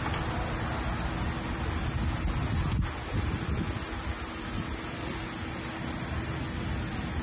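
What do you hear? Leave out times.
Steady high-pitched insect chorus, with a few faint knocks and taps.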